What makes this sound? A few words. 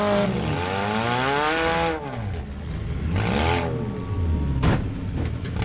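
car engine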